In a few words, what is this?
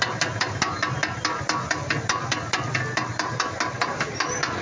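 spatula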